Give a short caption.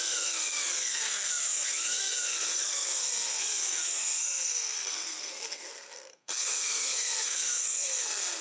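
Bosch corded electric drill fitted with a screwdriver bit, undoing the screws of a crankcase window cover on a Scott two-stroke motorcycle engine.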